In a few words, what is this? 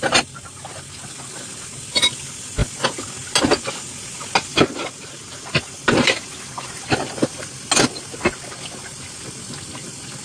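dishwashing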